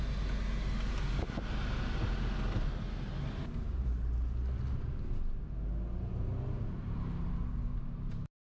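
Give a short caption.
A Fiat 500 being driven, heard from inside the cabin: a steady low engine and road rumble.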